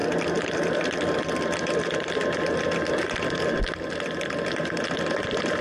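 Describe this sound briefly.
Underwater ambience heard through a camera's housing: a dense crackle of clicks over a steady faint hum of distant boat motors, with a few dull knocks.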